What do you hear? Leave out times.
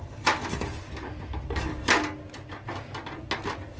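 Blue shipping tape being pulled off the shutter louvres of a Panasonic FV-40AFU exhaust fan.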